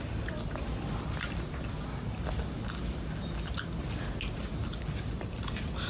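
Chewing and crunching of crispy fried catfish, with scattered sharp crackles as the fried fish is broken apart and eaten.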